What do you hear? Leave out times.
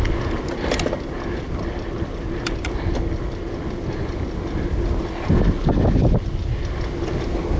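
Wind rushing over a handlebar-mounted action camera's microphone as a bicycle rolls downhill on a tarmac lane, with a low rumble and a steady hum beneath.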